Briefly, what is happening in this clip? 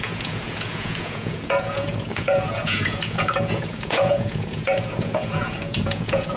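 Butter sizzling in a metal pail over an open wood fire, with sharp crackles and pops now and then.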